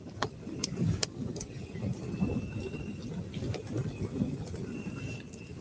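Campfire crackling, with scattered sharp pops over a low, uneven rumble. A faint high tone comes and goes in the background.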